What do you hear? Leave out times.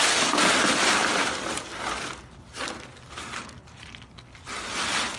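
Ice cubes in a plastic paddling pool clattering and crunching as a husky lying in them shifts and rolls. The sound comes in several irregular spells.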